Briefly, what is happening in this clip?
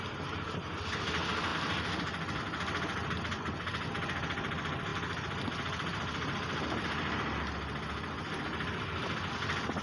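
Auto-rickshaw's small engine running steadily while driving, heard from inside the open cabin along with road noise.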